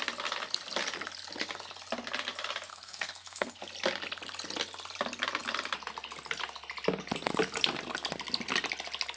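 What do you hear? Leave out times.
Small DC motor spinning a plastic propeller in a tub of water, churning and splashing it as a toy boat runs.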